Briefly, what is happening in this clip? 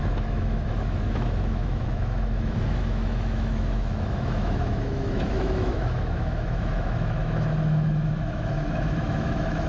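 Harley-Davidson Dyna Low Rider's air-cooled V-twin engine running under way on a race track, its note stepping up and down with gear changes and throttle.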